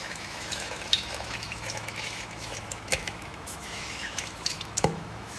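A glitter-coated floral foam block being squeezed and broken apart by hand: faint, scattered crackling and crunching, with a few sharper cracks about a second in, midway, and near the end.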